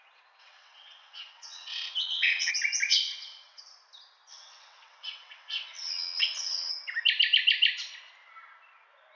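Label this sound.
bird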